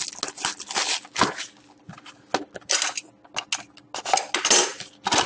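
Plastic shrink-wrap crinkling and crackling as it is peeled off a sealed trading-card box, then a utility knife cutting into the box and the cardboard lid being opened: a run of short, sharp crackles and scrapes, busiest in the second half.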